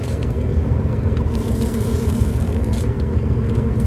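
Steady drone of the boat's engine running at idle, with water sloshing and trickling against the hull.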